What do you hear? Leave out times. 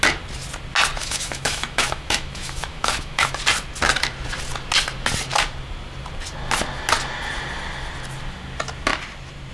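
A Moon Child tarot deck being shuffled by hand before cards are drawn for a spread.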